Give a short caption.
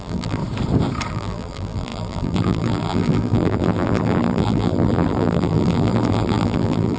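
Wind buffeting a handlebar-mounted GoPro Hero 2 on a moving bicycle, a dense rushing noise that surges and eases, with road rumble and small rattles through the mount.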